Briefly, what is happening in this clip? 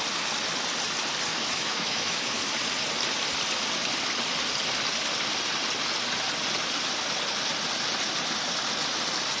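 Small rocky mountain stream and waterfall splashing and cascading over boulders.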